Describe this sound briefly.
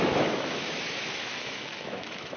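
Fireworks bursting overhead.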